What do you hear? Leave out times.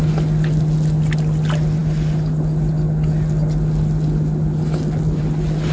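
Fishing boat's engine idling, a steady low hum, with a few faint clicks and knocks from gear on deck.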